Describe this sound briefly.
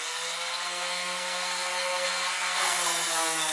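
Steady hum of a running workshop machine motor with a faint high whine.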